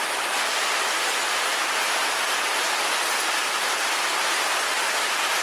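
Steady hiss of light rain falling.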